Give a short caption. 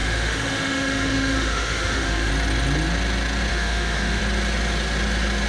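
Shop vacuum running, its hose nozzle sucking metal chips off a milling machine vise and table. The motor's pitch glides up and down again and again, and a thin whistle comes and goes.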